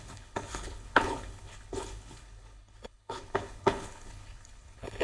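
Slotted wooden spatula stirring a thin soy-and-chilli sauce with sliced peppers and onions in a stone-coated pan: about six short scrapes against the pan, the loudest about a second in, over a faint sizzle that dies away near the end.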